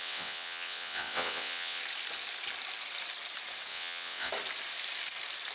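Hot oil sizzling steadily as egg-and-flour-coated chicken pieces deep-fry in a wok. Chopsticks and a slotted spatula click against the pan a few times as pieces are lifted out of the oil.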